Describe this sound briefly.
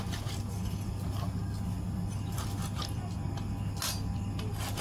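A cleaver and hands working barbecued chicken on a wooden chopping board: quiet scrapes and taps.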